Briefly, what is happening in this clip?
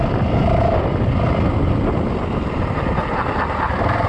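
Yamaha dirt bike engine running while riding, holding a steady note that fades and comes back a few times over a continuous rough rumble.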